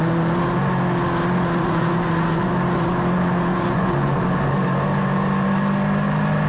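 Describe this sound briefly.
Dirt modified race car's V8 engine running hard, heard from inside the cockpit.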